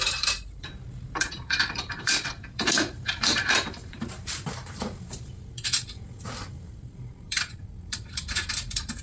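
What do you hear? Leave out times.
Light metallic clinks and taps of the Skil SPT99-11 table saw's folding steel stand and its hardware being handled, as an H bracket with a plastic spacer is fitted against the stand frame. The clicks come singly and scattered.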